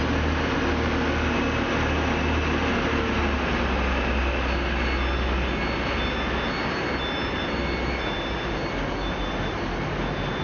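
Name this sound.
train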